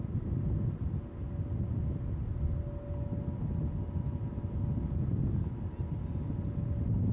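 Wind rumbling on the microphone, with a faint, distant outdoor warning siren holding one steady tone that swells and fades. A second, higher siren tone joins about halfway. The siren is sounding for the tornado nearby.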